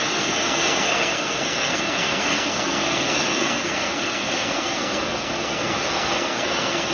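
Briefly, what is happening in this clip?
Boeing 737-800's CFM56-7B turbofan engines at taxi power: a steady jet whine over a rushing roar.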